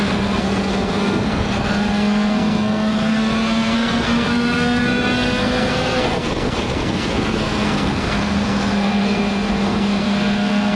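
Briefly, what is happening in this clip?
Mini stock race car's four-cylinder engine under full throttle, heard from the car's roof.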